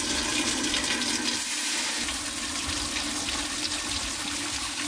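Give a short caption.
Water running from a tap and splashing into a metal pot of rice.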